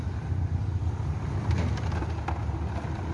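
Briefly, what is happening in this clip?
Small electric drum concrete mixer running with a steady low rumble, along with passing road traffic.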